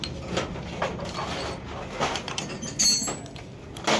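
Metal hand tools and engine parts clicking and knocking together as a 200cc loader rickshaw engine is assembled by hand. There is a sharp metallic clink with a brief ringing about three seconds in, and a heavy knock just after four seconds.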